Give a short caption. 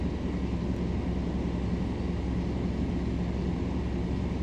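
Scania K230UB bus's Scania DC9 diesel engine running at a steady pace with road noise, heard from inside the passenger cabin. The drone stays even throughout, with no gear change or braking.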